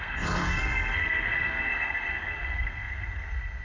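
Sound-design sting for a studio logo: a hit about half a second in, then a steady high ringing tone over a low rumble, slowly fading.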